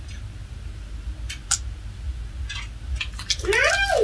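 A domestic cat meows once near the end, its pitch rising and then falling, after a few faint clicks in the otherwise near-silent room.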